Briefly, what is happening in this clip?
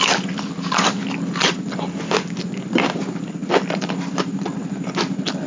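Close-up crunching bites and chewing of raw cucumber.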